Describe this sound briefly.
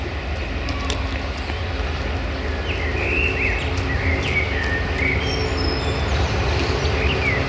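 Diesel train engine running with a steady low rumble that slowly grows louder.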